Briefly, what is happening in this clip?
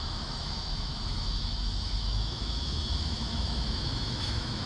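Steady high-pitched insect chorus, with a low rumble underneath.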